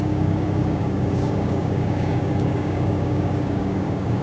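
Small pickup truck driving slowly, its engine running with a steady low hum heard from inside the cab.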